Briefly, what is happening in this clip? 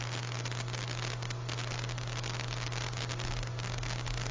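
Analog video static: a steady hiss dense with fine crackle over a constant low hum.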